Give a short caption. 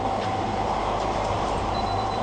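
Steady background rumble with a faint constant hum and tone, broken by a few light clicks.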